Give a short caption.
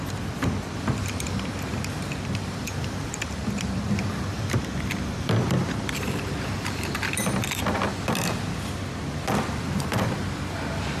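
Metal clicks and knocks of an angle grinder's cutting disc, flange nut and washers being unscrewed by hand and set down on a hard plastic tool case.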